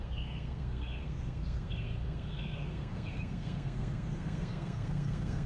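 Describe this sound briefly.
Dawn birdsong over a town: small birds repeat short high calls in quick groups of three or four, with roosters crowing among them.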